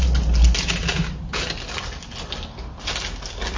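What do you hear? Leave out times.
A small plastic bag of foam blaster darts being handled and emptied: light plastic crinkling and an irregular run of small clicks and taps as the darts are tipped out onto the desk.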